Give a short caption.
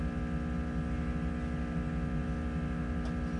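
Steady electrical hum from the reflow equipment while it heats the circuit board.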